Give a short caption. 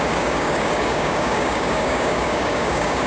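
Steady, even noise from JR Kyushu 815 and 817 series electric trains standing at a station platform.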